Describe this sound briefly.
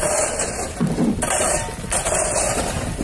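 Loose stones and gravel sliding and tumbling down a steep quarry rock face in repeated irregular rushes, clattering and clinking against the rock and each other.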